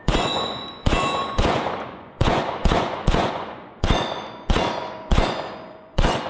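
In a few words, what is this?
pistol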